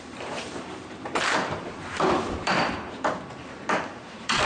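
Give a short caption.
Hands slapping and clapping together in an elaborate handshake.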